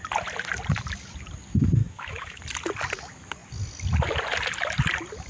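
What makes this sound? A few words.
water splashing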